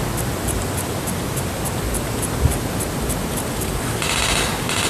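Airsoft guns firing two rapid full-auto bursts, starting about four seconds in. Before them there is only a faint high ticking about three times a second.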